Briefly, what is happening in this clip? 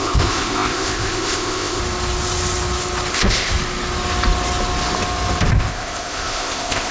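Steady hum of running boat machinery with several even tones, broken by about six separate knocks and thumps of work on a fishing boat's metal deck and fish hold.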